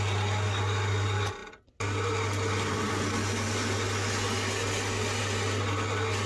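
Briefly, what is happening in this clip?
Bench drill press running, its bit boring into plywood: a steady motor hum under the cutting noise.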